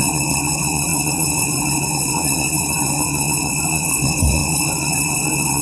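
Washing machine running with a steady motor hum, broken by a single deep thump about four seconds in, typical of an out-of-balance drum knocking inside the cabinet.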